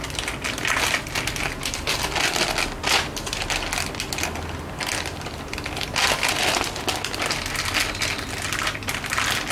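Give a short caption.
Thin clear plastic sheet crinkling and rustling irregularly as hands roll soft dough around a banana on it, with a couple of sharper crackles.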